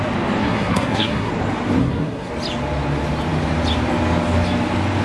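Steady low rumble of street traffic, with short high falling chirps about once a second.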